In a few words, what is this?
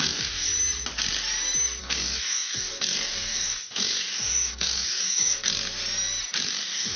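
power ratchet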